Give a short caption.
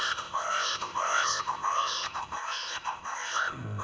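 Newborn baby, minutes after birth, crying.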